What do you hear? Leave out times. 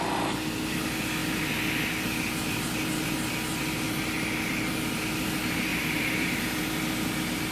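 A small vacuum diaphragm pump running steadily, drawing vacuum for a gripper's silicone suction cups: a continuous mechanical hum with a steady low tone.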